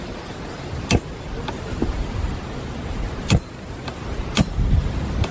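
A few sharp clicks and knocks as metal cookware is handled: a hot sandwich maker pan on a camp gas stove and metal cutlery. The loudest knock comes about halfway through, with a steady low hiss underneath.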